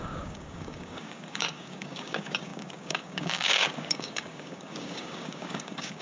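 Scattered clicks and scrapes of a tree climber's rope and gear handling, with a short rasping burst about three and a half seconds in.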